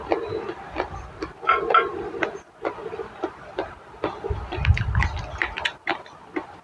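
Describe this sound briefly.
A person chewing sausage close to a clip-on microphone: a string of small, irregular mouth clicks and smacks.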